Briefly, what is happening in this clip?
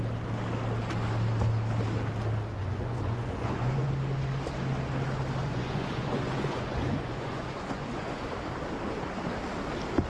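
Steady rushing of river rapids.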